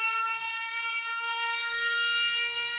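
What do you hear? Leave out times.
A siren held at a steady pitch.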